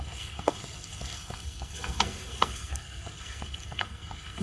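A spoon stirring thick chicken pickle in a pan, with scattered light clicks and scrapes of the spoon against the pan. A steady low hum starts near the end.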